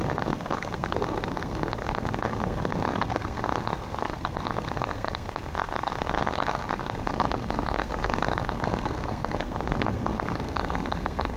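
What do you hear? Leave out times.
Steady rain falling on an umbrella held over the microphone: a dense, even run of drop hits, some sharper than others.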